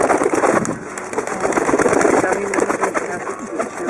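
A white dove flapping its wings close by, a rapid flurry of wingbeats in two bursts, one right at the start and another about two seconds in.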